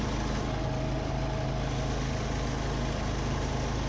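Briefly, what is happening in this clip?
Garden tractor engine running steadily at a constant speed.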